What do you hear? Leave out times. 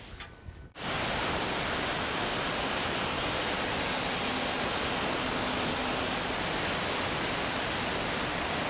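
Homemade band sawmill running, its band blade sawing through a spruce log.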